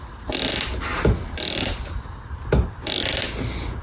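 Socket ratchet clicking in three short bursts, a second or so apart, as the handle is swung back between pulls while a nut is being loosened off a bolt.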